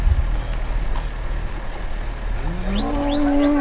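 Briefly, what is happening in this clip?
Cattle mooing.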